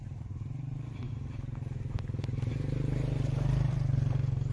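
Small motorcycle engine labouring along a rutted, muddy dirt track. Its note grows louder from about halfway through and eases slightly near the end, with a few sharp clicks.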